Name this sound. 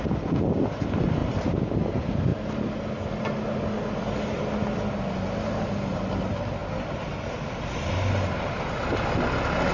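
truck engine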